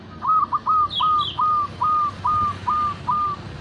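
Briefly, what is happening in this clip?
Zebra dove (perkutut) cooing: clusters of short, clipped coo notes, one run of about eight.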